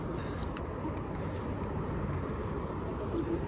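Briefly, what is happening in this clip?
Street traffic: a steady rush of cars going by.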